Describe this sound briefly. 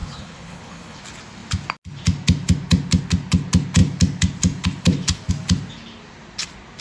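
Granite pestle pounding long beans and chillies in a granite mortar.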